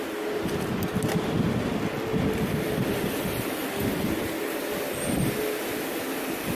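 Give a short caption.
Mountain bike rolling at speed on asphalt, giving a steady tyre hum.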